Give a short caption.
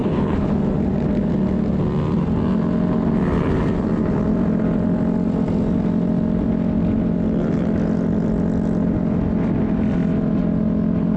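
A dirt bike engine running at steady cruising speed, heard from a camera on the bike itself, with wind rumbling on the microphone.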